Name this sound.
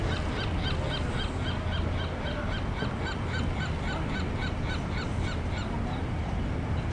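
sea lion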